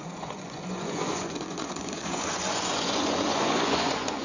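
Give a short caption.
Model railway trains running on the layout's track.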